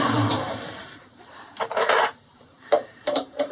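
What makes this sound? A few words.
lathe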